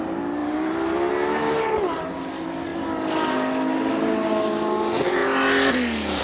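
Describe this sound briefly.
Ferrari LaFerrari's V12 race engine accelerating hard, its note climbing steeply.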